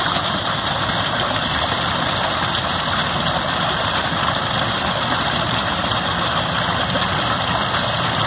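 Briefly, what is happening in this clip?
Small pond waterfall splashing steadily into a koi pond, an even, unbroken hiss of falling water.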